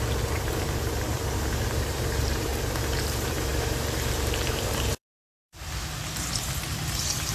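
Cheese-filled dough pastries (fatayer) deep-frying in hot oil: a steady sizzling and bubbling over a low hum. The sound drops out completely for about half a second some five seconds in, then resumes.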